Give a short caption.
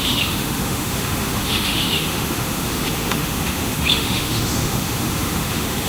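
Birds chirping in short, scattered phrases over a steady low background rumble, with a few faint clicks.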